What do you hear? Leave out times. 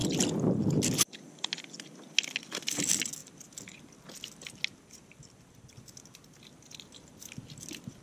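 A hooked trout splashing at the surface beside a kayak.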